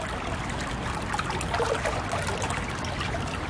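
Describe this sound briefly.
Shallow brook water trickling while large sea trout splash and churn at the surface on the spawning gravel, their fins and backs breaking through.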